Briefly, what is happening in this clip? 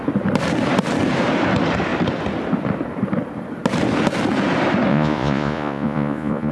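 Aerial firework shells bursting in rapid succession, about a dozen sharp bangs, several in close pairs, each trailing into a long wash of noise so that the sound never drops away between bursts.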